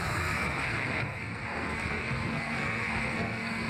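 Kawasaki R160 subway train running past on the track, a steady rush of wheel and rail noise, with a faint low hum joining about a second in.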